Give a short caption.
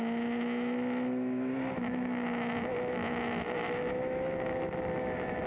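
Suzuki GSX-R750's inline-four engine running at high revs on track, its pitch rising and falling smoothly through the corners.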